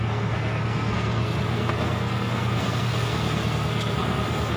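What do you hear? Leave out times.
A small wooden fishing boat's inboard engine running steadily under way, with wind and waves against the hull.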